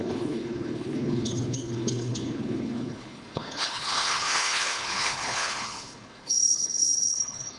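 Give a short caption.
Oxy-acetylene torch being lit.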